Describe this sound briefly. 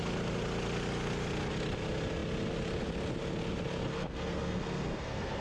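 Onboard sound of a Sodi RT-8 rental kart's single-cylinder four-stroke engine running hard at racing speed, its pitch dipping and recovering several times as the throttle eases for corners.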